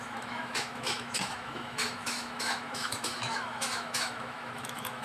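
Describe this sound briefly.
Spoon and fork clicking and scraping against a plate of food during a meal, in short irregular clicks. A steady low hum runs underneath.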